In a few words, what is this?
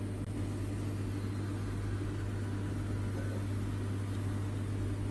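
ladle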